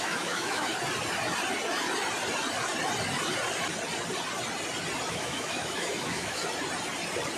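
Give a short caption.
Steady rushing of a shallow, rocky river, an even noise without breaks.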